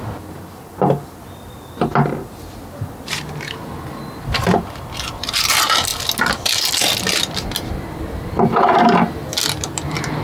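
Hands handling new parts on a wooden workbench: a few sharp knocks as items are set down, then rustling and crinkling of packaging as a new ball bearing is handled in its wrapping and cardboard box, with more knocks and rustling as the bearing and boxes are put down.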